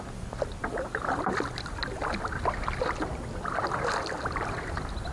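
Kayak paddle strokes: water splashing and dripping, with many small clicks and knocks, swelling twice, about one and a half seconds in and again about four seconds in.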